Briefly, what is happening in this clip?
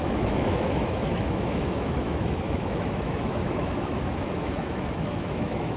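Sea surf washing against a rocky shore, mixed with wind buffeting the microphone: a steady noise that swells and eases slightly.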